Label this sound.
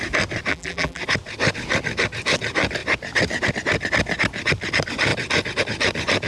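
knife scraping wood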